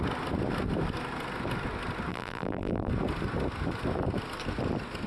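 Wheeled tractor's engine running as it hauls a boat up the beach on a cable, with wind buffeting the microphone in irregular gusts.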